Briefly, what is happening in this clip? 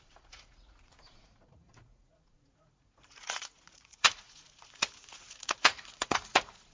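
A car tyre rolls over and crushes plastic funnels.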